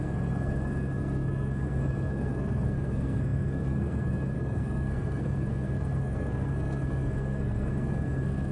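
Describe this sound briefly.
Helicopter engine and rotor running, heard from inside the cabin.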